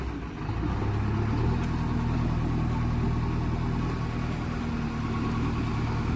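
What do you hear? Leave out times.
JCB 3DX backhoe loader's diesel engine running under changing load, its revs rising and falling as the machine works, with a few short knocks.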